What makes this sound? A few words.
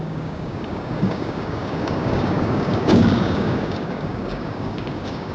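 background noise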